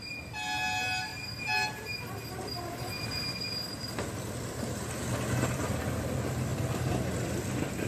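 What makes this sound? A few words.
toy train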